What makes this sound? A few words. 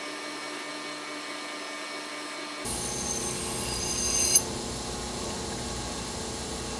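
belt grinder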